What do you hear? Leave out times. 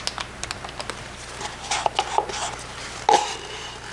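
Wooden stir stick scraping and tapping against a mixing cup as thickened epoxy is scraped out into a freezer bag. It makes a run of light clicks and short scrapes.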